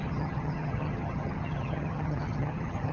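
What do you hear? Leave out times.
Steady low outdoor rumble with a few short, scattered bird chirps above it; no crossing bell is ringing.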